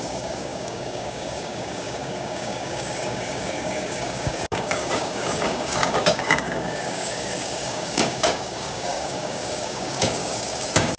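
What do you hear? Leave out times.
Meat sizzling as it is stir-fried in a pan, with a steady frying hiss and irregular clicks and scrapes of a utensil against the metal.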